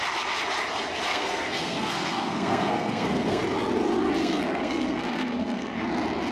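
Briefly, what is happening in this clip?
Twin turbofan engines of an F/A-18 Hornet at takeoff thrust as the jet lifts off and climbs away.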